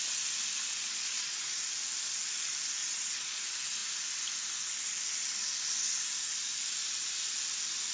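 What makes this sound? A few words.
water tap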